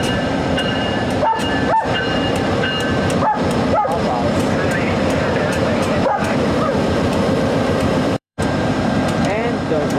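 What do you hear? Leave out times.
Diesel locomotive engines of a GEXR freight train running loudly beside the platform, a steady dense rumble, as a VIA passenger train rolls up alongside and stops.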